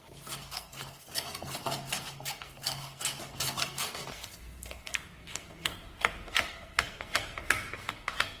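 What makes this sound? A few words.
wood scraping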